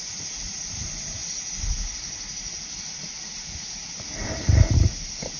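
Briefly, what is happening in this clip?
Steady high-pitched insect drone with a faint fast pulsing, joined by scattered soft knocks and rustles.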